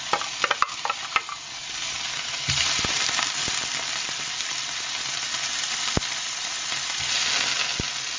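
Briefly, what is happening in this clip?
Minced garlic frying in oil in a nonstick frying pan.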